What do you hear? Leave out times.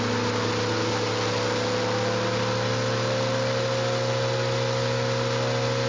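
Chevrolet V8 truck engine on a test stand running steadily, driving a propeller through a geared reduction drive.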